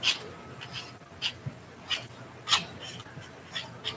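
A pen or marker writing: five or six short strokes, spaced irregularly, over faint room hiss.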